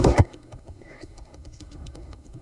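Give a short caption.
Typing on a computer keyboard.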